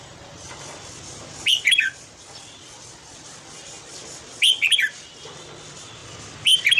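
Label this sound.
bulbul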